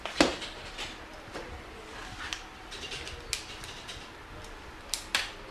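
Objects handled on a desk: one sharp knock about half a second in, then a few lighter clicks and taps, over a faint steady room hum.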